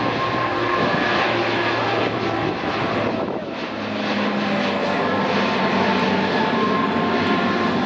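C-130 four-engine turboprop transport flying past, its engines and propellers droning steadily, with several steady tones over a broad rushing noise.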